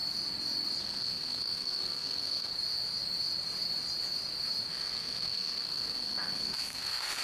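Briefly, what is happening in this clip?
Insects trilling in a steady, high-pitched, finely pulsing chorus.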